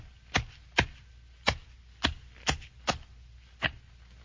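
Repeated sharp chopping blows, about two a second at an uneven pace.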